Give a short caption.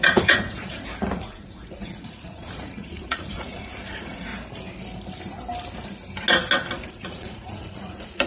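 Tongs and a spatula clinking and scraping against a pan and a glass serving bowl as cooked steak and vegetables are transferred. Three louder clusters of sharp clinks stand out.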